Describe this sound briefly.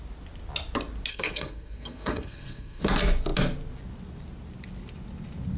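Gold-plated steel nutcracker parts handled and fitted onto a walnut base: scattered sharp metal clicks and taps.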